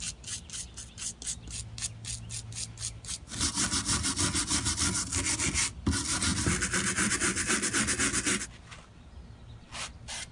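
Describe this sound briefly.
A stiff-bristled brush scrubs rusty metal hand vise parts coated in rust-removing gel.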